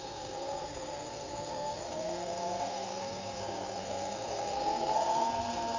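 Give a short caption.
A three-phase electric motor belt-driving a vintage Westinghouse DC generator armature, spinning slowly out of its housing: a steady whirring hum with a few tones that drift up slightly.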